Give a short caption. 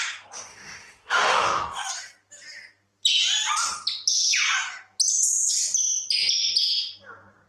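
Baby macaque crying in a string of high, squeaky calls and screeches, some short and some drawn out.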